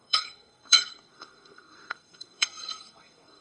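Metal fork clinking against a dinner plate while food is picked up: three sharp, ringing clinks, two about half a second apart and a third a little later.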